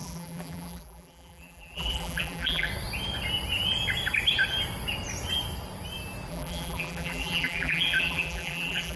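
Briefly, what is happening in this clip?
Bulbul (Thai 'nok dok taeng') singing in repeated bouts of quick, bubbling whistled phrases, with short pauses between bouts. A steady thin high insect-like buzz runs underneath.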